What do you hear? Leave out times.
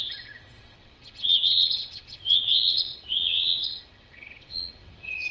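Songbirds singing steadily: short phrases of clear whistled notes alternating with rapid high trills, with brief pauses between phrases.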